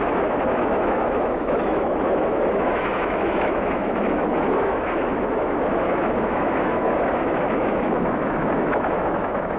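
Steady rushing, hissing noise effect of billowing vapour, holding at an even level throughout.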